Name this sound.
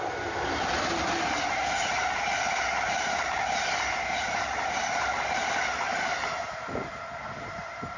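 train horn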